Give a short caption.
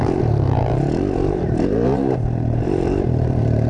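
Dirt bike engine ridden hard around a motocross track, heard close up from onboard the bike: the revs rise and fall over and over with throttle and gear changes.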